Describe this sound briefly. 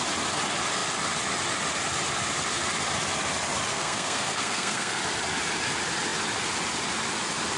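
Fountain water splashing into a pool: a steady rush of falling water from the jets and a water wall.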